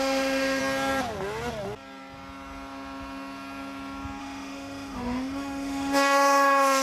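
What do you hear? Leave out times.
Snowmobile engines running at high revs while riding through snow, the pitch repeatedly dropping and climbing again as the throttle is let off and opened.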